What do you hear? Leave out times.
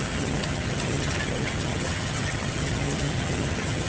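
Steady rain falling in a thunderstorm, with low rolling thunder.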